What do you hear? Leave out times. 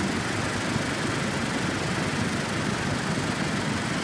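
Virto C-Line VPM 1200 circular vibratory screen running steadily, its vibrating deck mixed with water and plastic-flake slurry splashing from the feed cone onto the screen.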